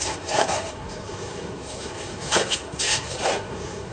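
Long carving knife sawing through the browned crust of a rolled pork roast in a few short rasping strokes, with a sharper click near the end as the blade meets the wooden cutting board.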